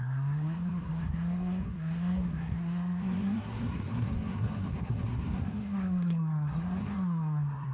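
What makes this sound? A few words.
car engine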